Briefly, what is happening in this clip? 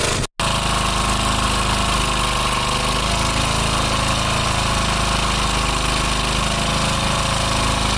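A fishing launch's engine running loudly and steadily, with a clattering mechanical drone.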